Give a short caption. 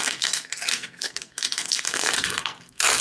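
Foil trading-card booster pack wrapper crinkling and tearing as it is ripped open by hand, in several long bursts with two short pauses.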